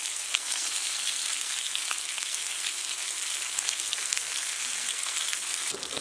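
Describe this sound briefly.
Whole red pomfret coated in masala sizzling in gingelly oil in a wide pan.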